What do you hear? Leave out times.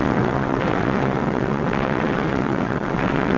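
Battle sound of dense, rapid gunfire and machine-gun fire.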